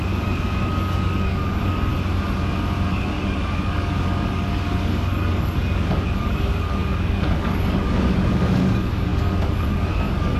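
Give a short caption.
John Deere 350D LC excavator's diesel engine running under load, with a steady high hydraulic whine as the boom and bucket move.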